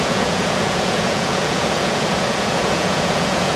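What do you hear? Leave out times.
Rushing river rapids, a steady roar of water.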